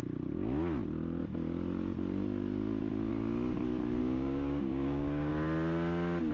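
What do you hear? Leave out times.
Dirt bike engine with a loud exhaust running under way, its pitch climbing as it accelerates and dropping back at each gear change.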